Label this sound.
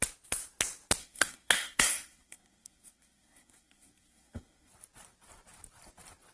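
clay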